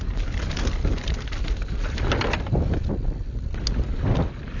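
Polygon Siskiu N9 enduro mountain bike descending a loose dirt trail at speed, heard from a handlebar-mounted camera: heavy wind buffeting on the microphone with tyre roar and many quick rattles and knocks from the bike over the rough ground.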